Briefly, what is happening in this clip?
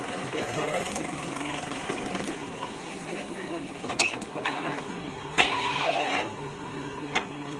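JCB 3DX backhoe loader's diesel engine running steadily under load as the backhoe digs soil and dumps it into a tractor trolley. A few sharp knocks of bucket and clods cut through.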